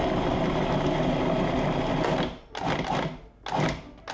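Food processor motor running with pie-crust dough in the bowl. It stops a little past halfway with a click and then gives two short pulses. Its sound changes as the dough starts to gather into a ball around the blade, the sign that the dough is ready.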